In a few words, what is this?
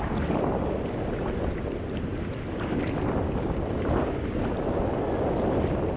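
kayak paddling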